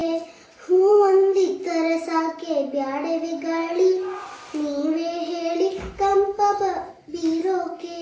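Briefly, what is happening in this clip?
A young girl singing unaccompanied, holding notes that step up and down in short phrases with brief breaks between them.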